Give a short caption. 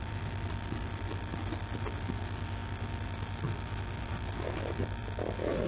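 Steady electrical hum and hiss of room tone.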